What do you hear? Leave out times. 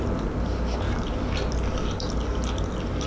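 A person chewing and biting into a White Castle slider close to the microphone, with short mouth clicks scattered throughout, over a steady low hum.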